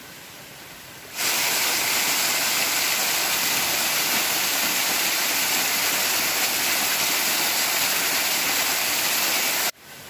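Small waterfall splashing over rocks: a steady rushing noise that starts abruptly about one and a half seconds in and cuts off abruptly near the end, with only faint hiss on either side.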